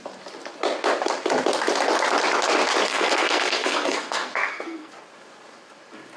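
Audience applauding: a round of clapping starts about half a second in, lasts about four seconds and dies away.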